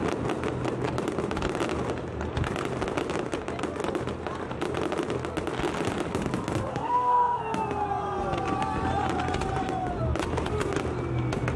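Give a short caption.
A fireworks display: rapid, dense crackling and popping from many overlapping bursts.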